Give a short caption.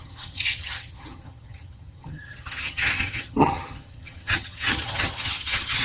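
Knife scraping and tapping against a wooden cutting board as a whole sole is skinned.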